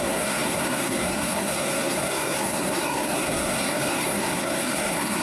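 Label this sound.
space heater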